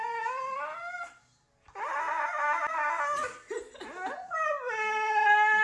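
Husky howling: a long held howl that rises near the end and breaks off about a second in. After a short pause comes a rougher, wavering yowl with a few short sliding cries, then another long howl that slides down and holds steady.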